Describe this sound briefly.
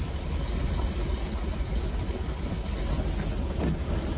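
GSRTC coach's diesel engine running with a steady low rumble.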